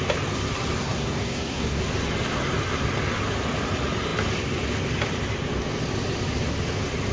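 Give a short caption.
Raw chicken pieces sizzling in hot oil in a nonstick frying pan, with a steady hiss. A wooden spatula stirs them, knocking lightly against the pan now and then.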